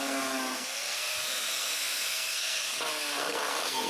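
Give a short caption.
Angle grinder with a thin cut-off disc cutting into the plastic-welded seam of a black plastic factory airbox. It gives a steady whine with a rough, ragged grinding over it as the disc bites.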